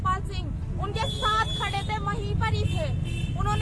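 Mostly speech: a woman talking excitedly, over a steady low rumble of street traffic.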